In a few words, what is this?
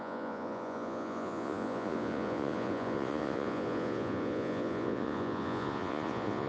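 jet engine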